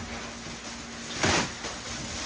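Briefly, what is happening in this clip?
A large incubator cabinet being turned round by hand, its plastic wrapping rustling.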